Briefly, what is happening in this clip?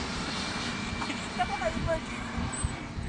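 Jet airliner flying low overhead.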